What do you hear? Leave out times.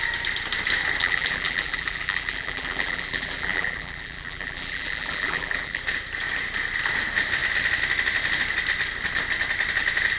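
Many paintball markers firing fast and without let-up, the shots running together into a steady rattle.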